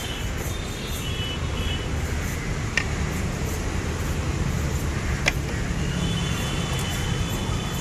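Steady road traffic rumble, with two sharp clicks about two and a half and five seconds in and a vehicle horn sounding near the end.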